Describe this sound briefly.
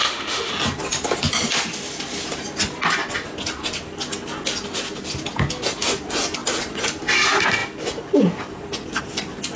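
Chopsticks and tableware clinking at a meal: many light, irregular clicks and taps on plates and bowls.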